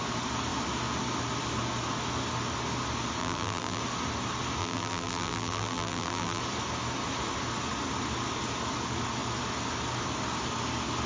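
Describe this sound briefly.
Artesian Spas 748B South Seas hot tub with its jets running.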